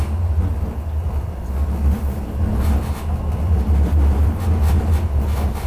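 Interior running noise of a Class 399 Citylink tram-train under way: a steady low rumble from the wheels on the rails and the running gear, growing somewhat louder about halfway through.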